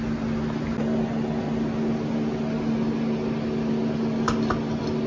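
Steady low mechanical hum in a small room, with a couple of faint clicks near the end.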